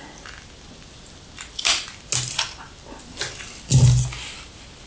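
Pruning shears snipping plant stems: a few sharp clicks about two seconds in, then a dull thump on the newspaper-covered table about four seconds in.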